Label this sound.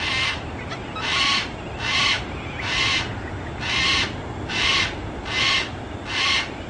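cockatoo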